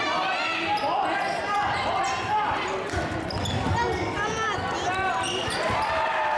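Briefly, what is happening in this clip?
Live basketball game in a gym: a ball dribbling on the hardwood floor and sneakers squeaking under a steady din of shouting from players, coaches and crowd, echoing in the hall.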